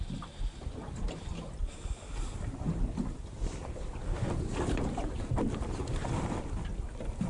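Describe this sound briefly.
Wind buffeting the microphone, with small waves slapping against the hull of a small aluminium boat.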